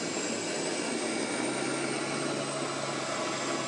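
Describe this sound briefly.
Seaplane's turboprop engine running with its propeller turning as the plane moves on the water.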